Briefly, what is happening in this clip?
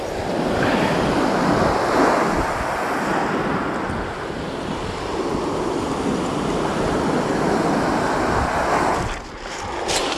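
Strong wind buffeting the microphone over waves breaking on a shingle beach, swelling and easing.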